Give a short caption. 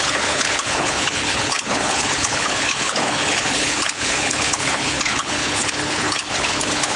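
Vibratory bowl feeder running with a steady hum while the small connectors rattle in the bowl, over irregular wooden clacks and knocks from the rail-and-connector fitting machine.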